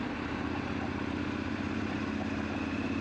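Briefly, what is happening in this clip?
Triumph Scrambler 1200 XC's 1200 cc parallel-twin engine heard from the rider's seat, riding through city traffic. The revs rise and fall again and again as it pulls away and runs through the gears.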